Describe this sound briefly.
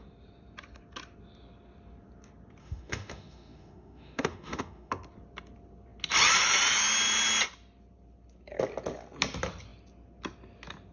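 Cordless electric drill-driver backing out three screws from a vacuum's filter cover.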